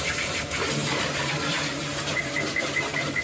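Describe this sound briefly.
Agaro 1800 W electric pressure washer running, its motor humming steadily under the loud hiss of the high-pressure water jet blasting dried mud off a car's wheel arch and tyre.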